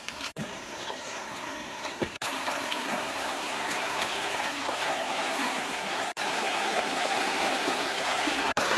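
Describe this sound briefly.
A shallow stream running over rocks, with birds chirping and a few sharp clicks.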